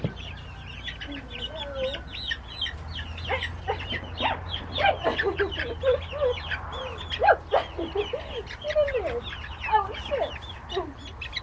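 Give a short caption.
A small flock of young chickens calling nonstop as they are handled and moved into the coop: many short high peeps mixed with lower clucks and squawks.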